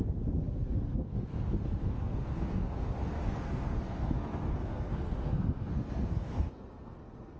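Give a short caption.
Wind rumbling on the microphone of a helmet-mounted camera while cycling along a city street, with light traffic noise.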